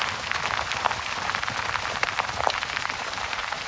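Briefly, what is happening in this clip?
Herd of longhorn cattle on the move, a dense, steady clatter of many hooves trampling over dirt.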